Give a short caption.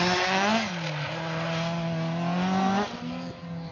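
Rally car engine revving hard, its pitch rising and falling with gear changes and throttle through the corners.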